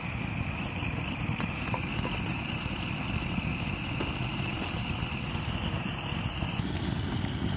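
Handheld butane gas torch running steadily, its flame blowing into a campfire. The sound changes about six and a half seconds in.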